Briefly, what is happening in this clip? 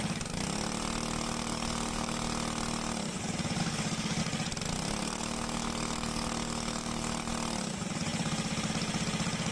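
Small go-kart engine running on a hydraulic dyno as the flow control valve is worked by hand.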